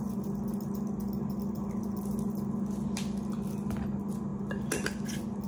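Small spice jars being handled and shaken over a bowl of sauce, giving a few faint clicks and one sharper tap a little over four and a half seconds in, over a steady low hum.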